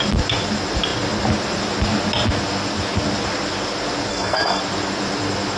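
Rolling pin rolling paratha dough on a wooden pastry board, with irregular knocks and clacks as the pin bumps the board, the loudest about half a second in and a last few around four and a half seconds in, over a steady low hum.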